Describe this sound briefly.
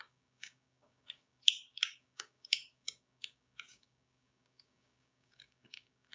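Heart-stamp marker pressed repeatedly onto clear slime.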